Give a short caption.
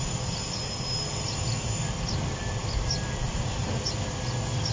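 Outdoor ambience: a steady high insect drone over a low rumble, with scattered faint short chirps.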